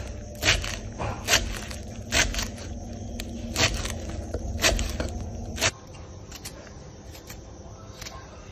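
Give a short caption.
Kitchen knife chopping green herbs on a wooden cutting board.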